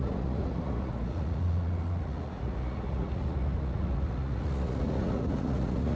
waves at West Bay 2
WLD 2011, very distant sound of church bells. Kid saying my shoe is stuck.